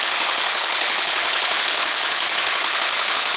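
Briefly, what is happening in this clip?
Rotary spark gap Tesla coil of about 100 W running: a steady, very rapid crackling buzz of sparks firing in the gap and discharging from the top load.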